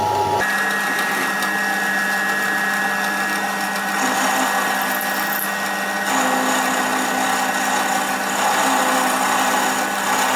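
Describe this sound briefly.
Milling machine running, its cutter taking a recess along the underside of a slot in a casting as the rotary table is hand-cranked.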